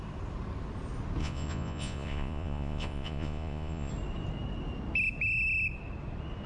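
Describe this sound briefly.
Street traffic heard from a moving bicycle in dense city traffic: a steady noisy rumble of engines, tyres and wind on the camera, with a low hum while riding beside a bus.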